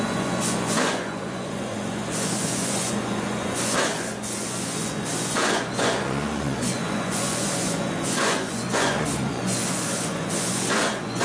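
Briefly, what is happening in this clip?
Paint spray gun on an air hose hissing in repeated short bursts, one spray pass after another.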